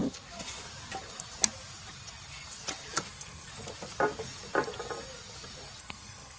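Puppies suckling from their mother: faint scattered wet smacking and clicking, with a short louder burst right at the start and a couple of brief squeaky sounds about three and a half and four and a half seconds in.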